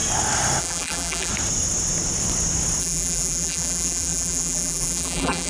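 Steady high-pitched insect chorus, like crickets, with a single sharp click about half a second in.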